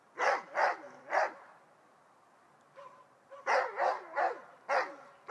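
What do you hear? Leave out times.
A dog barking repeatedly in short runs of two to four barks.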